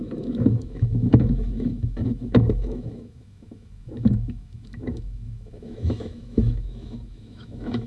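Gear being handled on a Hobie Outback kayak: irregular knocks and clicks with dull low thumps carried through the hull, over a low rumble of water and wind.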